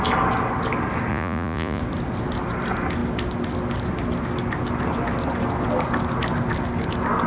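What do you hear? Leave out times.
Opossum eating yogurt: a continuous run of small wet clicks and smacks from licking and chewing, with a few louder slurps.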